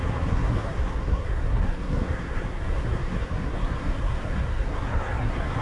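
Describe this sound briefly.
Honda CB125F's single-cylinder engine running steadily as the bike rides along, mixed with wind rushing over the microphone.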